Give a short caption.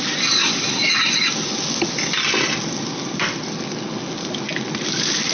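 Food frying in a pan: a steady sizzle full of small crackles and pops.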